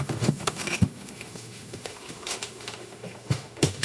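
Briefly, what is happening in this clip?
Coming in at a front door: a run of irregular clicks, knocks and shuffles from the door, its latch and footsteps in the entryway.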